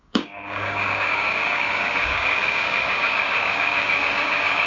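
Parkside PDM600B2 wood lathe switched on with a click about a third of a second in, its motor spinning up within a second and then running steadily at its lowest speed setting, 800. The run has a steady high whine over a low hum.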